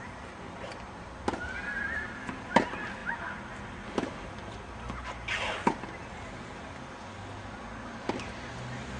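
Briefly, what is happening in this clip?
Tennis balls struck by rackets in a practice rally.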